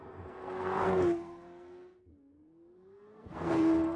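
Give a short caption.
McLaren 750S's 4.0-litre twin-turbocharged V8 under acceleration on track.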